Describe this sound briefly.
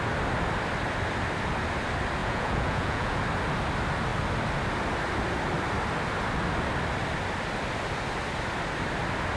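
Steady rushing airflow over the microphone of a tail-mounted camera on an electric RC airplane in flight. It is an even noise with no distinct motor whine or propeller tone.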